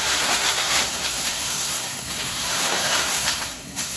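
Plastic bags rustling and crinkling steadily as decorations wrapped in them are handled and unpacked.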